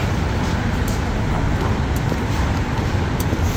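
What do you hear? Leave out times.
Steady city street traffic noise: cars passing on the avenue alongside, an even wash of road sound with no single loud event.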